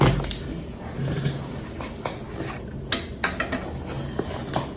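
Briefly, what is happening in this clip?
Cardboard shipping box being opened: the taped flaps are cut and pulled open.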